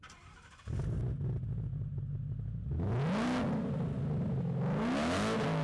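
Ford Mustang GT's 5.0-litre V8, with headers, a sports cat and a 3-inch valved exhaust, fires up about a second in and idles. It is then revved twice, each rev rising and falling, with the exhaust flap closed.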